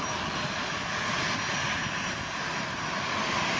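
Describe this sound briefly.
Ryanair Boeing 737-800's twin CFM56 jet engines running at taxi power as the airliner taxis, a steady jet whine and rush.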